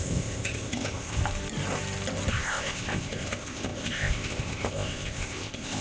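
Sliced onions and potato pieces sizzling in hot oil in a kadai, stirred with a spatula that scrapes and taps against the pan now and then.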